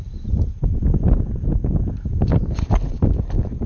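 Handling noise from a small action camera being moved and gripped: a run of irregular low bumps and rubbing against the microphone.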